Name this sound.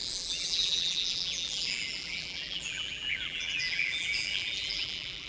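birds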